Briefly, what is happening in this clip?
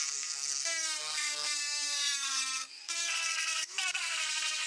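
Handheld rotary tool spinning an abrasive grinding stone against the steel head of a ball peen hammer: a high whine over a grinding hiss. The pitch sags and recovers as the stone is pressed into the metal, with a few abrupt breaks.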